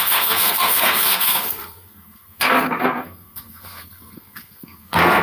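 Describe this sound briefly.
Handling at a drum bread oven.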